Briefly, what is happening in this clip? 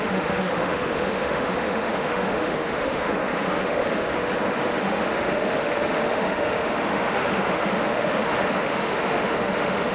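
Steady, loud machinery noise of a running industrial breading and frying line, with mesh belt conveyors and fryer equipment in operation, a constant hum under a broad even noise.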